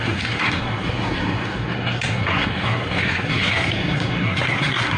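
Irregular clicks, scuffles and knocks of puppies scrambling about on a hard floor, over a steady low hum. The sharpest knocks come about two seconds in.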